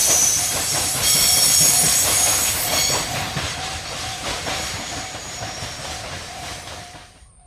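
Container freight train's wagons rolling past over rail joints, clattering with a rhythm of clicks and a high-pitched wheel squeal. The sound fades as the train moves away, then drops to quiet near the end.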